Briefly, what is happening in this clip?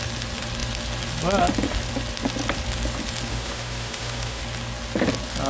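Diced onions, bell peppers and celery sizzling steadily on a Blackstone flat-top griddle, a fine even crackle.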